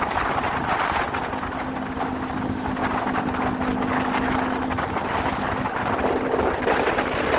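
Wind rushing over the microphone and road noise from a vehicle driving along at speed, with a steady engine hum through the middle that stops about seven seconds in.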